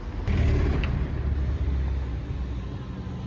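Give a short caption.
Road sounds heard from a moving bicycle: a steady low rumble.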